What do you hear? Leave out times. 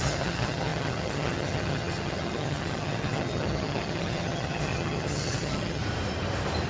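Double-stack intermodal freight cars rolling past: a steady rumble and clatter of steel wheels on the rails, with a few brief high wheel squeals scattered through it.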